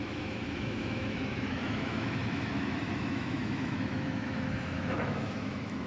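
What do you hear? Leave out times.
Sumitomo SH300 hydraulic excavator working: its diesel engine runs steadily under load while the hydraulics whine, rising and falling as it digs and swings.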